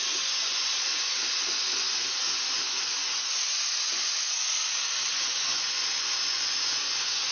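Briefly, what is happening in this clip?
Angle grinder running under load, its abrasive disc grinding wooden handle scales and the steel tang of a sword: a steady loud grinding hiss.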